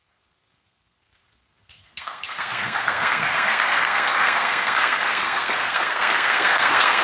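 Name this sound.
audience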